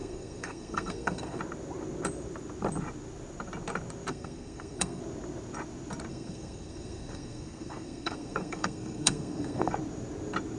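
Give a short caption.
Irregular light metallic clicks of a wrench and nut being turned by hand along a threaded rod axle, over a steady low hum.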